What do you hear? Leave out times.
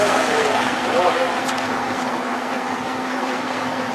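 A boat's motor running with a low steady hum, under the rush of water along the hull, as the boat moves slowly through the water.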